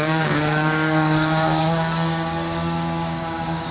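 Grass-cutter (brush-cutter) engine driving a remote-control boat at speed, running with a steady pitch that wavers briefly at first, then getting gradually quieter.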